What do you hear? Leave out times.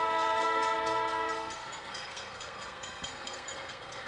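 Southern Pacific EMD six-axle diesel locomotives climbing a grade.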